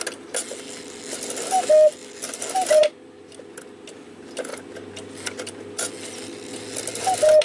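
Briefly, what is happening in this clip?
Hubert Herr cuckoo clock movement running: short bursts of mechanical whirring and clicking, with brief tonal notes, repeated at irregular intervals over a steady hum.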